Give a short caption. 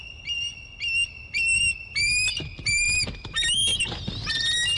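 Bald eagle chittering calls.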